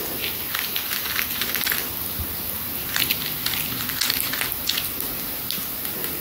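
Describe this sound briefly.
Baby squirrel chewing and nibbling close to the microphone: faint, irregular little clicks and crunches.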